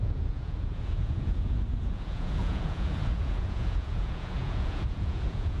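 Strong wind buffeting the microphone with a loud, rough low rumble, over waves breaking and washing up a sandy beach. A wave's hissing wash swells up about two seconds in and fades near the end.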